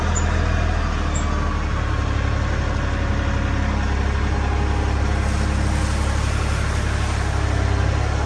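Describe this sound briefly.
Compact tractor engine running steadily as the tractor drives forward carrying a front-loader bucket heaped with wood chips.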